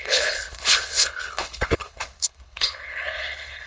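Handling noise from a phone camera being moved and gripped: soft rubbing and rustling, with a few short, sharp clicks, the loudest about a second in.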